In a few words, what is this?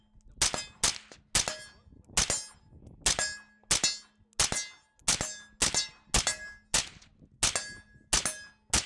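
rifle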